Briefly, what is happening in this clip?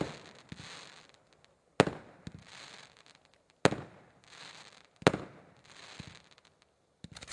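Aerial fireworks at a display.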